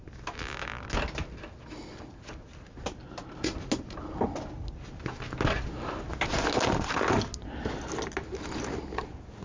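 Gloved hands handling wiring, connectors and tools on a workbench: scattered irregular clicks, taps and rustling, with a louder burst of rustling about six and a half seconds in.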